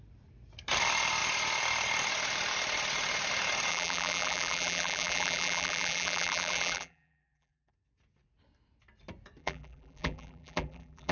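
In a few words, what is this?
impact wrench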